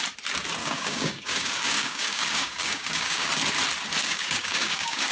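Crumpled wrapping rustling and crinkling continuously as hands dig in a cardboard box and unwrap an item.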